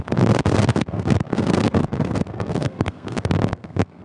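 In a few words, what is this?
wind noise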